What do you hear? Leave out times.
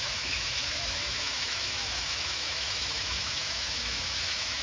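Water jets of a large multi-jet park fountain falling and splashing into its basin: a steady, even rush of water.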